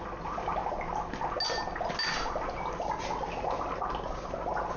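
Dry ice bubbling and fizzing rapidly in glasses of water as it sublimates, a dense gurgling patter. There are two sharp clinks about two seconds in, the loudest sounds, as chunks of dry ice strike the glass.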